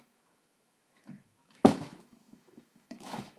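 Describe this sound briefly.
Large plastic water bottle, partly filled with water, being flipped and landing on carpet.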